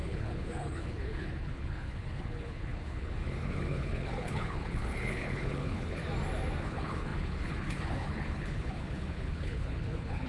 SiPing Park, Taipei City - in the park
Afternoon sitting in the park, Traffic Sound, Sunny weather, Community-based park, Elderly chatting, Playing badminton
Binaural recordings, Please turn up the volume a little
Zoom H4n+ Soundman OKM II
Taipei City, Taiwan, 17 February 2014